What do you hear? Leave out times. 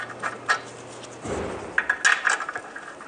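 Small steel bolts and a metal plate clinking and rattling as the bolts are started by hand into the lower control arm, with short runs of rapid clicking.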